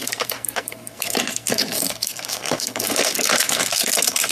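Thin clear plastic wrap crinkling and tearing as it is peeled by hand off a plastic capsule ball, in irregular crackles, with a few sharper ones, the loudest near the end.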